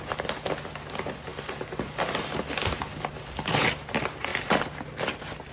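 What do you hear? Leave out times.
Dogs tearing and crumpling Christmas wrapping paper and tissue paper with their mouths.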